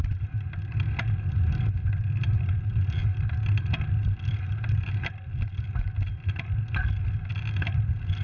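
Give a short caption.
Wind rushing over the microphone of a handlebar-mounted camera on a moving road bicycle, a loud, steady low rumble, with tyre noise on asphalt and frequent small knocks and rattles from bumps in the road.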